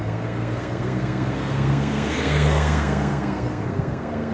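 A motor vehicle passing close by on the street: its engine note and tyre hiss swell to a peak a little past halfway and then fade.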